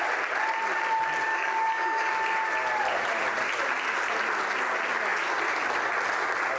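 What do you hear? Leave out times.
Congregation clapping steadily.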